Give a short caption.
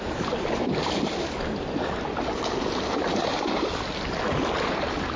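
River water flowing and splashing close to the microphone, with wind noise and scattered short knocks and rustles.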